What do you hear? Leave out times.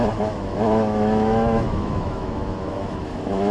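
Two-stroke enduro dirt bike engine under way.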